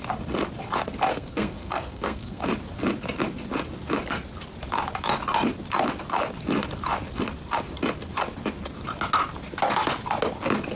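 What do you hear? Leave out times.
Close-miked crunching of a chalk block being bitten and chewed.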